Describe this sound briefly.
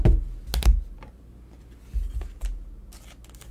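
Prizm trading cards being handled at a table: cards slid into plastic sleeves and set down, with scattered short rustles, clicks and light thumps.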